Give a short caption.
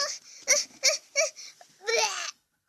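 A girl's voice making wordless, wavering wails like a baby crying, several in a row.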